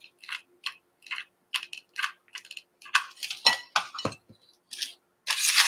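Hot glue gun trigger clicking in short squeezes, about two a second, as glue is laid along a wooden paint paddle. A few soft knocks follow as the paddle is pressed onto foam board, then a rustling burst near the end.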